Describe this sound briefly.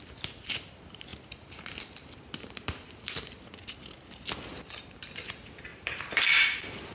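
Soft modeling clay squeezed, stretched and pulled apart by hand: scattered small crackles and clicks.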